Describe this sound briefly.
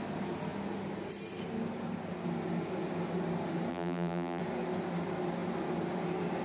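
Steady loud drone of commercial kitchen machinery, a low hum under a rushing noise.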